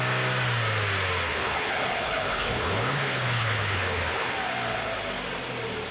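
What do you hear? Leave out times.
A 2006 Suzuki Forenza's four-cylinder engine running and being revved, heard close up at the exposed timing belt and cam sprocket.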